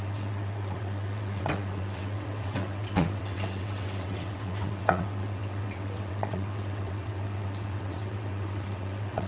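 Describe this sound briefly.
Kitchen knife cutting cucumber on a wooden chopping board.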